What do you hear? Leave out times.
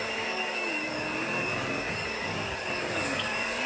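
Electric hand mixer running with its beaters in a bowl of thick banana bread batter.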